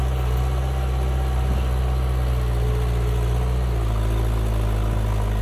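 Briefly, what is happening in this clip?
Diesel engine of heavy earthmoving machinery running steadily at a low, even pitch.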